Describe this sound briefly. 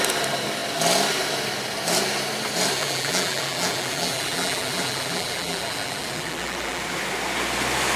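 Land Rover Discovery's Td5 five-cylinder turbodiesel engine heard from inside the cabin, working under load as the vehicle wades through a muddy water splash.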